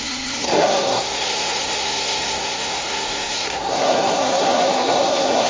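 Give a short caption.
Thermal Dynamics Pakmaster 50XL plasma cutter cutting through thin sheet steel.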